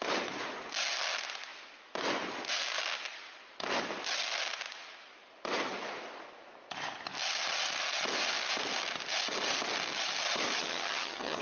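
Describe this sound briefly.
Shogun Air Cracker 25-shot fireworks cake firing.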